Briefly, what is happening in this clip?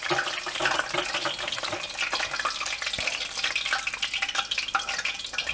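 Egg rolls deep-frying in hot oil: a steady, crackling sizzle of bubbling oil.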